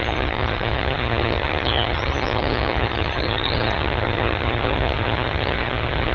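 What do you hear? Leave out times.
Fast river water rushing steadily over rapids.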